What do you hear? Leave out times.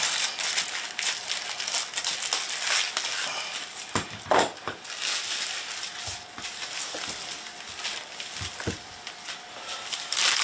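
Clear plastic wrapping crinkling and rustling as it is pulled off and handled, with a few sharp knocks in between.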